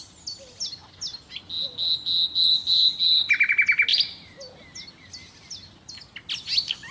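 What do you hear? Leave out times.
Common nightingale singing.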